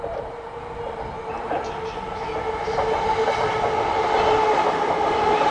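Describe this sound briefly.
A JR Yamanote Line E235-series electric commuter train runs past close by, growing louder as it nears. It gives a steady hum with a few clicks of wheels over the rails.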